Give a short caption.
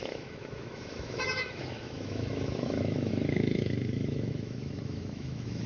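Wind rumbling on a phone microphone, with road noise, while riding a bicycle along a city street.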